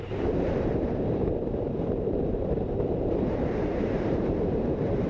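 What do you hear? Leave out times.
Steady wind buffeting on the action camera's microphone from a 1986 Yamaha Maxim X inline-four motorcycle riding at road speed, with the bike's engine and road noise mixed into a constant rush.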